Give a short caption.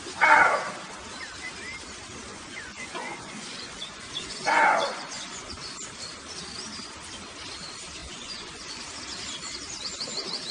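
Roe deer buck calling.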